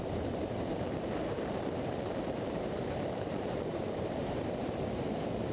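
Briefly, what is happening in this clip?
Kolb Firestar II ultralight's engine and propeller running steadily, mixed with heavy wind rush on the strut-mounted camera.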